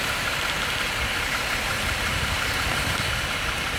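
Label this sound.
car engine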